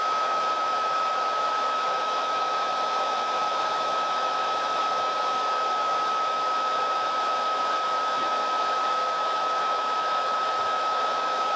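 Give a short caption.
Hair dryer running steadily, a loud constant buzzing with a steady high whine over the rush of air.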